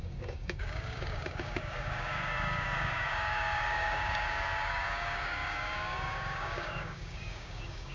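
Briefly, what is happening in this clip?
Huina 1573 RC dump truck's small electric motors: the drive motor whirs in short spurts with brief pauses as the truck creeps forward.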